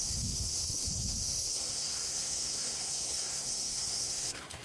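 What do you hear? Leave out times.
Steady high-pitched insect chorus in summer woodland, even and unbroken.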